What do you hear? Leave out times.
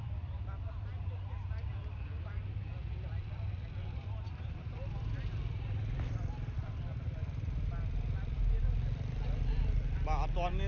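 Steady low rumble of street noise under faint, indistinct voices of onlookers.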